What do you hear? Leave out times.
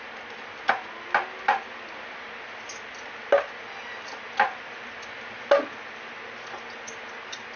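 Lemon wedges being squeezed by hand into a glass jug.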